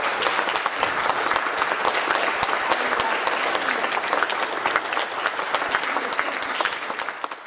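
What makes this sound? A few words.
applause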